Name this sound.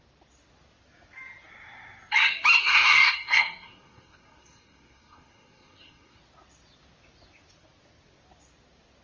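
rooster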